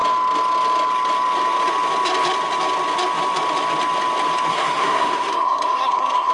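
A drill press driving a hole saw through steel dry, without cutting oil: loud rapid chatter with a steady high-pitched ring, the sign of a dry cut that gives a rough, chattery hole. It cuts off near the end.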